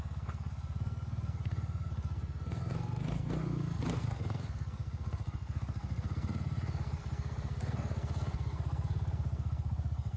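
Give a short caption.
Trials motorcycle engine running at low revs, swelling in short bursts of throttle, with knocks and clatter as the tyres hit rocks, a concrete block and wooden steps.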